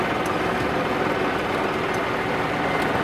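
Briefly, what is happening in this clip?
Massey Ferguson tractor's diesel engine running steadily while the tractor is driven.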